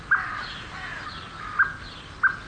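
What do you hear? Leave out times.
Small birds calling and singing.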